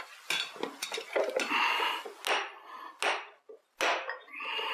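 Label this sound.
hammer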